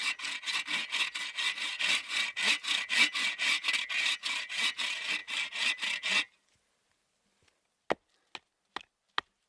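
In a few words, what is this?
hand saw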